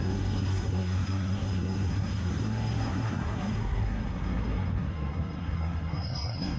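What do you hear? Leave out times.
City buses pulling up to a stop, their engines running with a steady low rumble.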